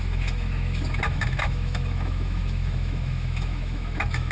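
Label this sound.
boat engine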